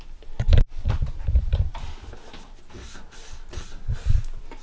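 Handling noise: low bumps and rustling, with a sharp knock about a second in.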